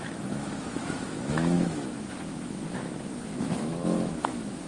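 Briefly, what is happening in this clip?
Radio-controlled model airplane engine running at low throttle with a couple of short blips.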